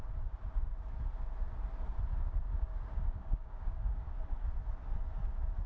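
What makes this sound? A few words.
car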